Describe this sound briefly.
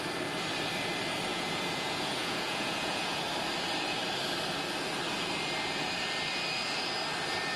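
Jet airliner engines whining steadily at taxi power, with several steady high tones over a rushing noise.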